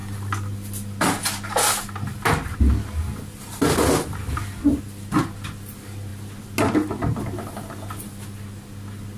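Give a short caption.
Drip coffee maker brewing.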